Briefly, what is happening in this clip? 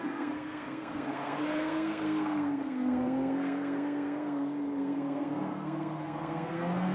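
Racing saloon cars, a Lada 2107 among them, running hard on a dirt track. The engine note climbs and drops back again and again as the revs rise and fall.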